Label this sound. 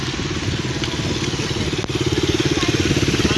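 motorcycle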